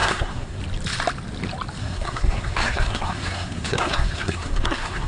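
Splashing and sloshing in shallow tide-pool water as a hand dip net is swept and dipped through it, in irregular splashes about once a second over a low steady rumble.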